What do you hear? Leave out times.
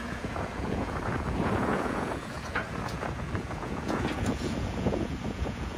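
2017 Case CX160D excavator's 112 hp Tier 4 diesel running.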